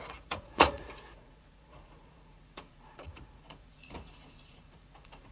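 A case fan being handled and pressed into place against the metal PC chassis with push clips: one sharp click a little under half a second in, then a few faint clicks and taps.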